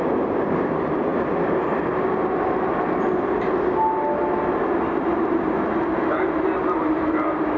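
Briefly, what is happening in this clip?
Metro train (81-717/714 cars) running, heard inside the car: a loud, steady running noise from wheels and motors with a steady whine.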